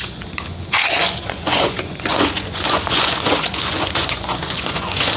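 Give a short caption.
A person eating chicken noodles close to the microphone: light clicks of chopsticks on the plate, slurping and chewing.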